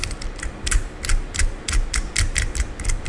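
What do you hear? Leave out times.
Plastic fidget cube worked fast by hand.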